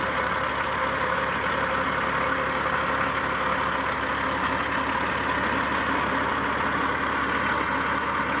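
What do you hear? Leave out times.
Peterbilt semi trucks' diesel engines running.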